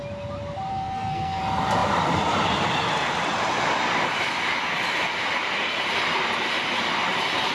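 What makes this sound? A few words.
train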